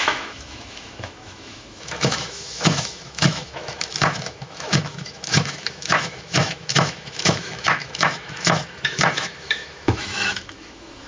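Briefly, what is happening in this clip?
Wide-bladed kitchen knife slicing garlic cloves on a bamboo cutting board.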